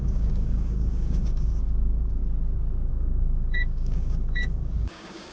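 Inside a moving car: a steady low engine and road rumble, with two short high beeps less than a second apart. About five seconds in it cuts off suddenly, giving way to quieter, even outdoor noise.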